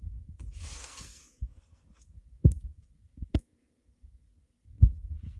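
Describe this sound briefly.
Cardboard toy boxes being handled and moved about on a countertop: three stretches of rubbing and scraping noise, several sharp light knocks, and low thumps of handling close to the microphone.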